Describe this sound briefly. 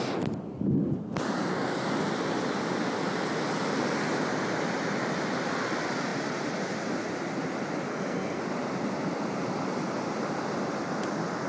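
Steady wash of ocean surf and wind on a beach.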